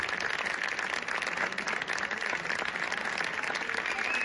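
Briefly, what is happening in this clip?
Concert audience applauding an orchestral performance just ended, a dense, steady clapping that keeps up at an even level.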